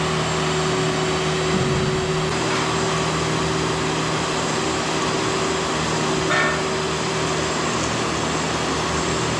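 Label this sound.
shop vacuum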